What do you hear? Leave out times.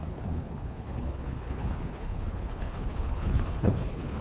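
City street traffic: a steady wash of cars and other vehicles running along a downtown road.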